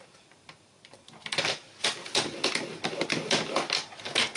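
Paper trimmer's scoring blade head being run along its rail over cardstock to score a fold line: a quick, uneven series of clicks and rasps, starting about one and a half seconds in.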